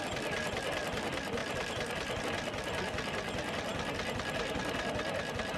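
1923 International Harvester Model M 1-1/2 HP single-cylinder, throttle-governed stationary gas engine running steadily under load, with a fast, even beat as it drives an ice cream freezer through a gearbox. A thin steady whine runs over the beat.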